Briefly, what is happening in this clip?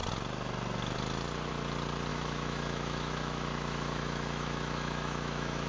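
Cub Cadet RZTL zero-turn mower's 24-horsepower engine running.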